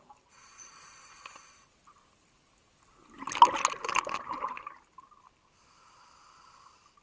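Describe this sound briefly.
Scuba diver breathing through a regulator underwater.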